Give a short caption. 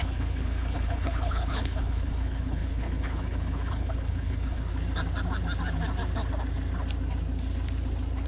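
A flock of greylag geese giving short, scattered calls as they feed, over a steady low rumble.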